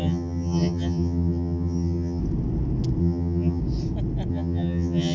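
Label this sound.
airliner cabin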